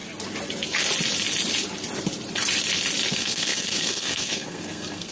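Water running and splashing from a platform drinking-water tap. It runs in two louder spells: a short one about a second in, then a longer one of about two seconds starting around two and a half seconds in.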